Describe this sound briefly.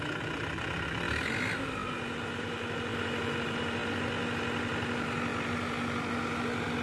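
Diesel tractor engine running while it pulls a trolley heaped with sand.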